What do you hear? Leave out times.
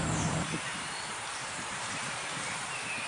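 Outdoor park ambience: a steady background hiss with scattered short bird chirps.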